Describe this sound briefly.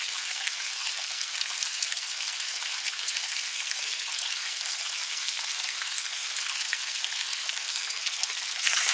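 Water running and trickling steadily over stones in a small garden water feature.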